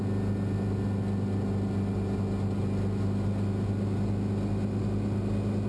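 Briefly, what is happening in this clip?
Light helicopter's engine and rotor running steadily on the ground, heard loud from inside the cockpit as an unchanging low hum.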